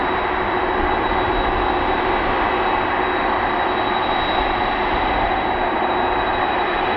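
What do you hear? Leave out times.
Boeing 747-400 freighter's four jet engines running at taxi idle: a steady whine with fixed high tones over an even rush, unchanging throughout.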